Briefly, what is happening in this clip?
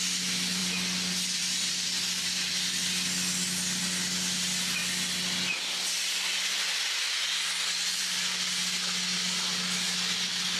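A train standing close by gives a loud, steady hiss with a low hum underneath.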